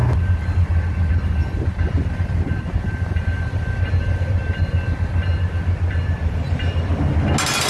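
Diesel freight locomotive running with a low, steady rumble as it approaches. Near the end comes a loud, harsh burst about a second long.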